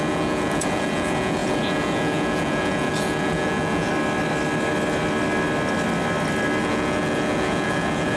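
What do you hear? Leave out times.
Airbus A320-232 heard from inside the cabin during its takeoff roll: its IAE V2500 turbofan engines running at takeoff thrust, a loud, steady rush of sound with constant whining tones.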